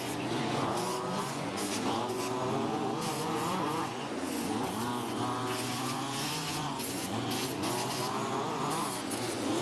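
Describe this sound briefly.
Several 1/5-scale HPI Baja petrol RC cars racing, their small two-stroke engines buzzing and revving up and down over each other.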